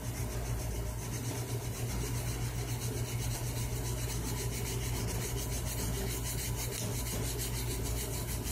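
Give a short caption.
A colored pencil scribbling on coloring-book paper, faint, in rapid even back-and-forth strokes as an area is filled in.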